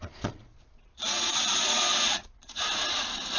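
Brushless cordless drill driving a Torx screw into wood, running in two bursts with a brief stop between them; the tone of the second burst shifts as the screw draws the two boards tight. A couple of light knocks come before the drill starts.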